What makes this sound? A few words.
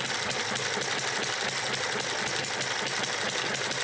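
model engine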